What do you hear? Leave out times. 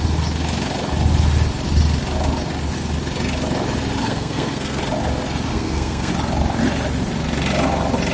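Small petrol engine driving a belt-driven sago palm grater, running steadily with a high whine from the spinning grating drum.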